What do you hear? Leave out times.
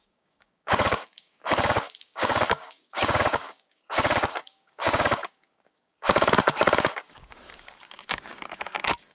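Airsoft electric rifle (AEG) firing seven short full-auto bursts of BBs, each a rapid rattle of shots, with the last burst the longest. The magazine runs dry, and a few faint clicks follow.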